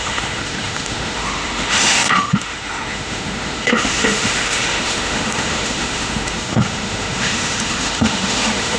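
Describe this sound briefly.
Onions, tomatoes and green chillies frying in oil in a large aluminium pot.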